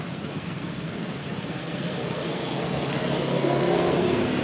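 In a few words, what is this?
vehicle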